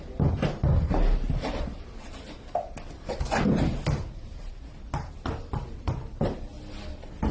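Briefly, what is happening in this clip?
A football and a person's body thudding and knocking on a rubber floor during a freestyle trick: scattered thuds, a few of them louder, at irregular intervals.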